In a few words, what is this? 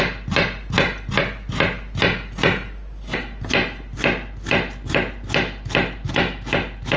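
knife chopping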